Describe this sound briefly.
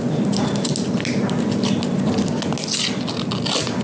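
Wax paper wrapper being pulled off a piece of saltwater taffy: scattered crinkling with a few sharp crackles.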